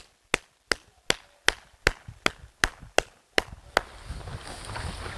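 Sharp clicks repeating at an even pace, about two and a half a second, with a faint background hiss coming in about four seconds in.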